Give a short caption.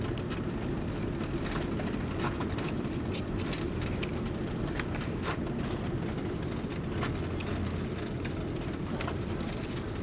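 Cabin noise of an Airbus A330-200 rolling out on the runway after touchdown, ground spoilers raised: a steady low rumble with occasional rattles, slowly fading as the aircraft slows down.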